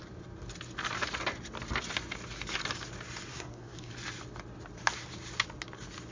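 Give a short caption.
A stack of vintage paper documents and receipt slips being leafed through and handled by hand: irregular rustling and crinkling with crisp flicks and crackles as sheets are turned and lifted.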